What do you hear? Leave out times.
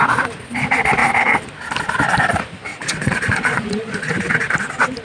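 Kitchen knife cutting through a snakehead fish's scaly skin on a wooden chopping board, with scattered small clicks and scrapes.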